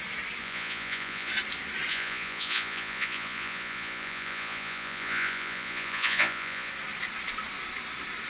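A steady hiss with a few sharp knocks and scrapes of a heavy metal compressor being handled on a wet concrete floor, the loudest about six and a half seconds in.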